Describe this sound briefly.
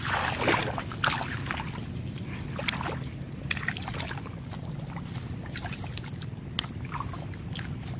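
Bare feet wading and splashing through shallow muddy water.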